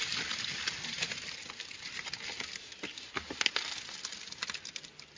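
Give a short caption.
Wet concrete mix sliding out of a plastic mixing tub and spilling into a post hole.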